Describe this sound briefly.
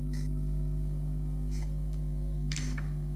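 A steady low hum made of several pitched tones runs throughout. Over it come a few short, faint hisses of aerosol spray paint and light clicks from the cans being handled.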